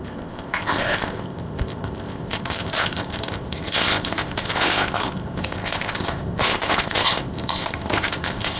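Foil wrapper of a Panini Prizm basketball card pack crinkling and being torn open by gloved hands. A quick run of sharp crackles starts about half a second in and grows dense from about two and a half seconds in.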